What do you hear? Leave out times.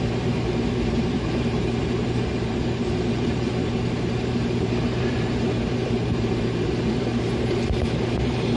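A steady low mechanical hum.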